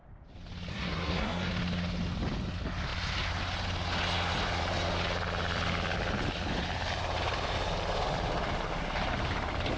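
Search-and-rescue helicopter flying close by: a steady drone of rotor and turbine engine with a strong low hum. It becomes suddenly loud about half a second in and stays loud.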